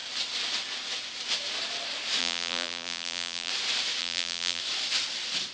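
Tissue paper rustling and crinkling as it is handled and lifted out of a box, stopping shortly before the end.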